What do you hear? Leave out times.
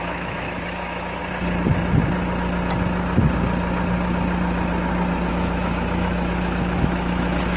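Diesel engine of a red wheeled loader running steadily.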